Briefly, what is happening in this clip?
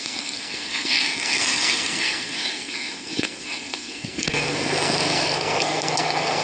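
Outdoor wind and road noise as a racing bicycle passes close by: a rush that swells and peaks late on.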